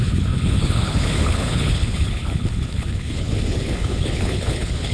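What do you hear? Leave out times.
Wind noise on the microphone during a downhill ski run.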